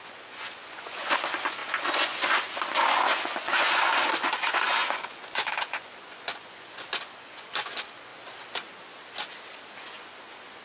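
Ice-fishing gear being handled: a dense patch of rustling and sharp clicks for a few seconds, then scattered single clicks and taps.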